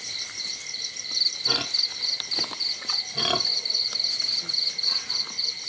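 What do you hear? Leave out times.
Dogs play-fighting.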